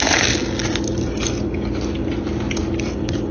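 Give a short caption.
A few faint crunches and clicks, like bites into a crusty toasted sandwich roll.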